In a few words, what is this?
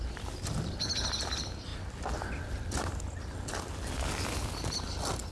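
footsteps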